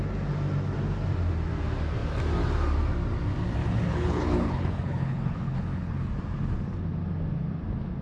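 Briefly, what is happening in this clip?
City street ambience with vehicles passing.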